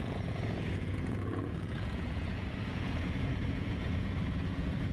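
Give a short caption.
Cruiser motorcycle engine running under way, heard from the bike itself.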